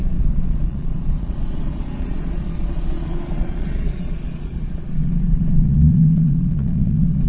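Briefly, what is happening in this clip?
A car's engine and road rumble heard from inside the cabin while the car creeps along in slow traffic.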